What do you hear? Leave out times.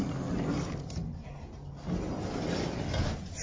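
Rustling handling noise of a phone being carried, with a few sharp knocks and clicks of a door being opened and closed.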